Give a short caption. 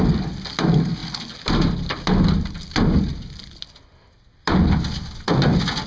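A hammer repeatedly striking the rusted rear wheel arch of a 2001 Chevrolet Silverado, cracking out Bondo body filler and rotten sheet metal.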